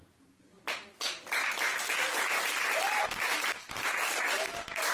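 Audience applauding: a couple of scattered claps about a second in, then the whole room breaks into full, steady applause.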